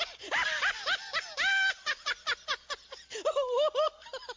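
A man laughing hard and uncontrollably in rapid, high-pitched bursts, with one longer drawn-out burst about two seconds in and lower-pitched bursts near the end.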